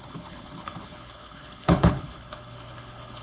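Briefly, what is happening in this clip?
Onions and dry spices sizzling in a pan over medium heat while being stirred constantly, softening rather than browning.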